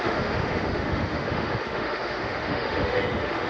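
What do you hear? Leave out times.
Gas brazing torch burning with a steady roar and a deep rumble underneath, as it heats the radiator's top tank for a repair.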